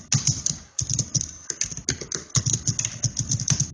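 Typing on a computer keyboard: fast, irregular keystrokes with brief pauses between runs.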